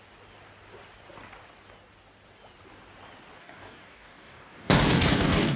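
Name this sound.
machine gun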